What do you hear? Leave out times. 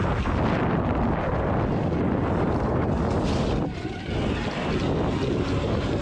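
Wind buffeting the microphone while an electric dirt bike rides fast over a rutted, muddy track, with tyre and chassis rattle underneath and no engine note.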